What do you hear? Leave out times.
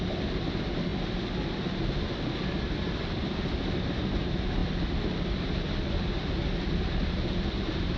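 Shay geared steam locomotives working upgrade, heard from a passenger car close behind: a loud, steady mix of exhaust and running gear.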